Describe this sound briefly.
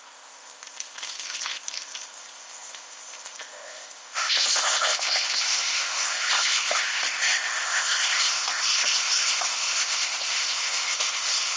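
A brush churning froth in a plastic bucket.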